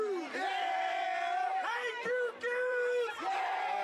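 A crowd of voices shouting long, drawn-out calls, several voices overlapping in a string of held shouts, each about half a second to a second long, during a fraternity stroll.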